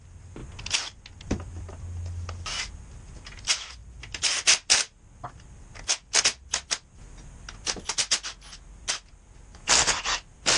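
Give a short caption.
Wrench and ratchet clicks and metal-on-metal clinks as bolts are undone on an engine.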